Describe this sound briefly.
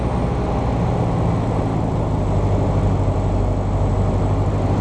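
Cessna 150's four-cylinder Continental O-200 engine and propeller droning steadily in flight, heard from inside the cockpit. The pitch shifts slightly a few times.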